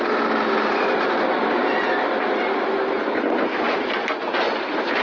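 Crane hoist running steadily as a heavy steel coil in chain slings is lowered onto wooden blocks, with a few sharp knocks in the second half as the load settles.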